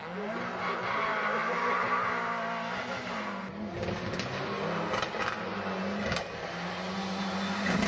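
Rally car engines revving hard through a tight bend, the pitch rising and falling with the throttle and gear changes. First a small hatchback pulls away, then a Toyota Celica GT-Four comes through from about three and a half seconds in, with several sharp cracks over its engine and more near the end.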